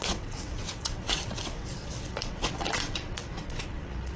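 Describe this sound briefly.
A deck of tarot cards being shuffled by hand.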